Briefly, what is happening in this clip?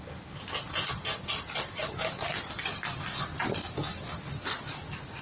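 Rabbits chewing fresh leafy green stems: quiet, crisp crunching and snipping in irregular clusters, with light rustling of the leaves.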